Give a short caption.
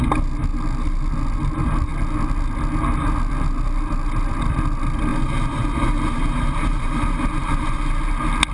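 Steady rush of wind buffeting a bike-mounted GoPro's microphone as a road bike coasts fast downhill, with a few short sharp clicks.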